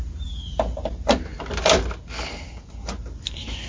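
Electrical plugs being pushed into the outlets of a power strip and handled: a few sharp clicks and knocks, the loudest about two seconds in, over a faint low hum.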